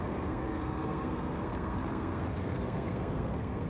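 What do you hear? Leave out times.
KTM 1290 Super Duke R's V-twin engine on track: pulling hard at high speed.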